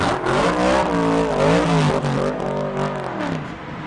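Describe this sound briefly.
Race car engine running at a steady idle.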